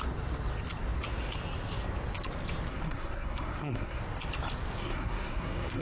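Wet clicking and crunching of two people chewing boiled bamboo shoots, over a steady low rumble. About four seconds in, a short falling vocal sound, like a "hmm".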